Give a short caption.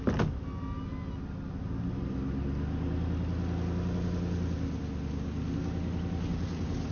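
Pickup truck engine idling.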